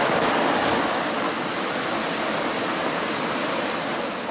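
Steady, even rushing noise of the outdoor ambience, with a last faint footstep crunching in snow just at the start.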